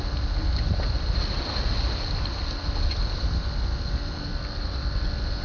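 Wind buffeting the microphone in a heavy low rumble, over sea water washing around a small boat's stern. A faint steady high whine runs underneath.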